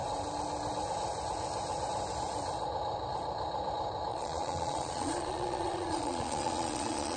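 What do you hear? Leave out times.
Huina 1593 remote-control excavator's electric motors whining as the boom, arm and bucket are worked, each movement a short whine that rises in pitch, holds and drops away, over a steady hum.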